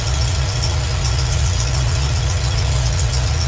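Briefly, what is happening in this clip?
1973 Datsun 510's inline four-cylinder engine, still on its carburettors and original distributor ignition, starting and running steadily at idle.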